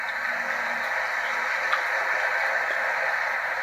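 Audience applauding, a steady even clatter of many hands that swells in at the start, heard thin and narrow through a television's speaker.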